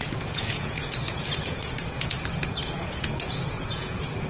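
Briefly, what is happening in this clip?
Hobby side cutters snipping plastic model-kit parts from the runner.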